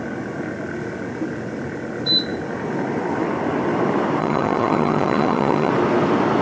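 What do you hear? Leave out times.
AMEIFU FXAP2W HEPA air purifier's fan running through its speed settings.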